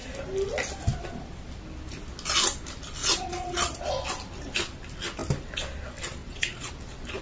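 A crisp cabbage leaf torn apart by hand and crunchy chewing: a quiet, irregular run of sharp crackles and snaps.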